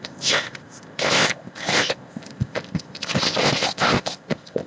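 Panini FIFA 365 sticker packet being handled and torn open: a few short crinkles of the packet, then a dense run of tearing and crackling a little over three seconds in.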